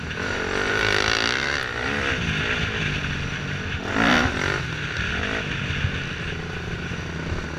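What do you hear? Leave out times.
KTM 250 dirt bike engine ridden hard, revving up and dropping back over and over as it accelerates and shifts through the gears.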